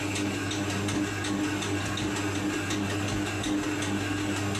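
Electric mixer running and kneading dough: a steady motor hum with a regular mechanical ticking, about three ticks a second.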